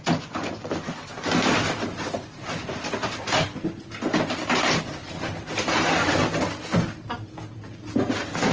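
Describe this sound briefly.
A large cardboard shipping box being pulled up and lifted off an ATV's steel shipping crate: irregular scraping and rustling of cardboard, with several knocks.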